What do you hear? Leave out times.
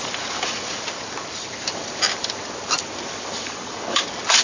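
Sharp, short clicks and knocks of fishing tackle being handled in a small boat: a few single ones.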